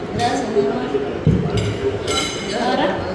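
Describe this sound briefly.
Low table chatter with the clatter of a meal being served.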